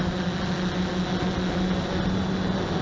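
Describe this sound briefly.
DJI Phantom quadcopter's motors and propellers buzzing in flight, heard up close from a camera mounted on the drone. The pitch wavers up and down as the motors change speed.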